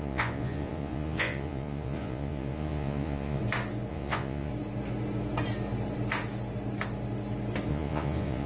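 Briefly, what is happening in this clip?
Knife chopping okra on a wooden cutting board.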